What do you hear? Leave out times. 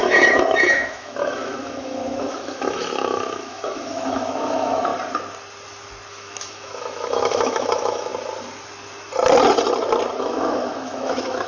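Lion roaring in loud bouts.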